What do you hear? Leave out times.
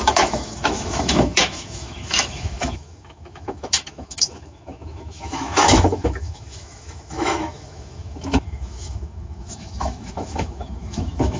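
Hand ratchet with a socket on a long extension turning a bolt under a plastic fuel tank.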